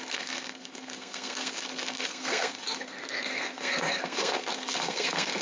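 Zipper on a fabric fanny pack being drawn open and shut in short, irregular pulls, with the rustle of the pack being handled.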